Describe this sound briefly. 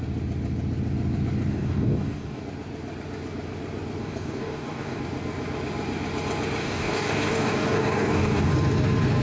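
GE C36-7i diesel-electric locomotive's 16-cylinder 7FDL engine running as it pulls a train of tank cars toward and past the listener.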